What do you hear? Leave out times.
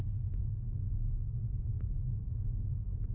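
Car driving slowly on a rough village lane, heard from inside the cabin: a steady low rumble of engine and tyres, with scattered faint ticks and rattles.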